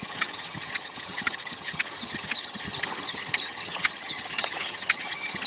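Hoofbeats of a horse loping on a sand arena, soft and uneven footfalls.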